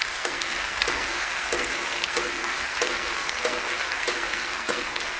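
Audience applause, with a steady ticking beat about every two-thirds of a second beneath it. It cuts off abruptly at the end.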